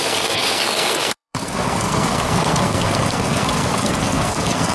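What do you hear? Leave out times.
Steady rain falling.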